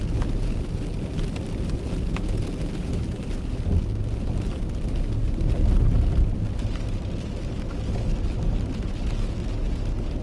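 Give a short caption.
Rain falling on a car's windshield and roof, heard from inside the cabin, over the steady low rumble of the car driving on a wet road.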